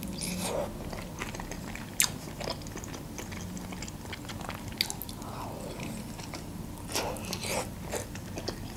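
A person biting and chewing a Georgian khinkali dumpling dipped in sauce: soft, wet mouth sounds with scattered short clicks and smacks.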